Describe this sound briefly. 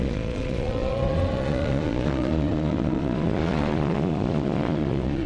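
BMW S1000RR sport bike's inline-four engine running at highway speed under a steady throttle, the bike accelerating.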